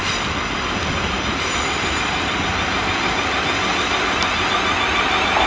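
Siemens Desiro electric multiple unit rolling slowly into the platform: a steady rumble of wheels on track with a low electric hum from the traction equipment.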